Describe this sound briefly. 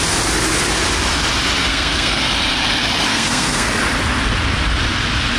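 Street traffic: several cars pass one after another, their engine and tyre noise swelling and fading.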